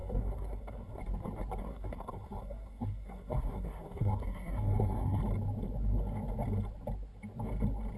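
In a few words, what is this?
personal watercraft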